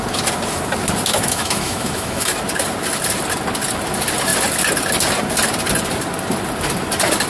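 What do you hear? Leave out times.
2007 Subaru Forester's flat-four engine and tyres driving over a rough dirt forest track.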